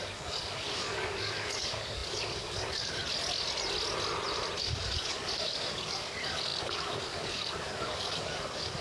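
Outdoor ambience: a dense, steady high-pitched chirring of insects, with many short irregular chirps.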